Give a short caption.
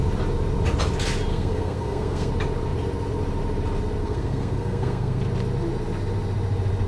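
Inside a resistor-controlled Toyama Chihō Railway 10020-series electric train with ex-Eidan 3000-series running gear, making a station stop. The train slows to a halt.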